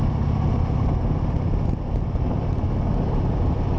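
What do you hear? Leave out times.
Motorcycle engine running steadily under way, heard from the bike with wind rushing over the microphone.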